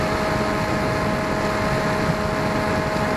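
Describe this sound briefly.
Small electric RC plane's custom-wound 1600 kV brushless motor and propeller whining steadily over a rush of air, heard from the onboard camera.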